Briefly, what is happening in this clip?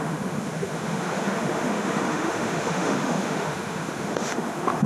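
Steady wash of small lagoon waves and wind.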